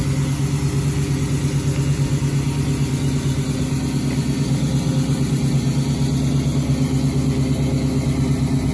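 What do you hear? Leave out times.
Chevy 305 small-block V8 idling steadily through dual Flowmaster two-chamber mufflers.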